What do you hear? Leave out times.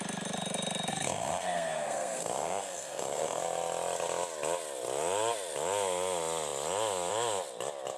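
STIHL two-stroke chainsaw ripping a coconut log lengthwise.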